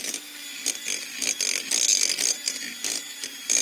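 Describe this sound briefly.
Electric hand mixer running steadily while creaming butter and sugar, its beaters scraping and clicking irregularly against the glass bowl.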